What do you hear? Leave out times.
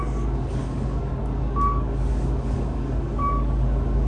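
Kone-modernized traction elevator car travelling down, heard from inside the car: a steady hum.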